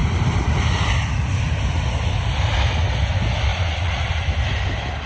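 Loud, steady low rumble and hiss of a four-engined Boeing 747 freighter's jet engines as it rolls out on a wet runway after landing, throwing up heavy spray. The sound eases off a little near the end as the jet moves away.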